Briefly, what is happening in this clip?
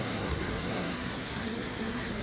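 ParkZone T-28 park flyer's electric motor and propeller in flight, heard from the onboard camera under loud wind rush.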